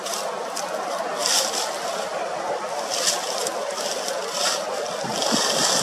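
Steady wind and water noise, a constant rush with several brief, irregular hissing surges.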